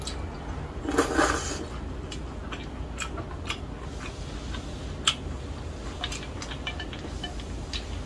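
A short slurp of cold buckwheat soba noodles about a second in. Then come scattered light clicks as wooden chopsticks pick noodles off a glass plate.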